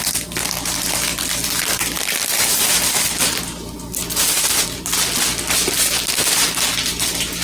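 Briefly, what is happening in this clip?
Clear plastic packaging crinkling and rustling in irregular bursts as it is handled and unwrapped.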